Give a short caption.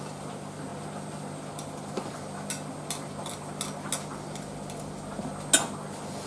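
Ceramic plates and chopsticks being handled, giving a few sparse, light clinks and clicks.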